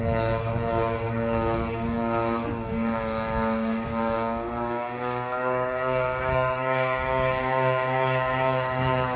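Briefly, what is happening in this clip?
Engine and propeller of an 85-inch Extra 300 EXP aerobatic model airplane, its pitch rising and falling as the throttle changes through the manoeuvres.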